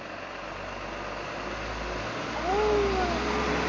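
A motor vehicle's engine and road noise growing louder over about three seconds, then holding steady.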